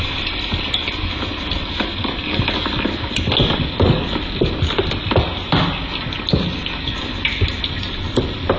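Spatula knocking and scraping against a wok as pieces of raw goat meat on the bone are stirred into fried spice paste, with a faint sizzle underneath. The knocks are irregular, starting about three and a half seconds in, loudest around four and six seconds.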